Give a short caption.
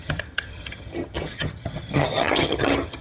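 Hands handling a plastic overhead console module and its wiring-harness connector: scattered sharp plastic clicks and knocks.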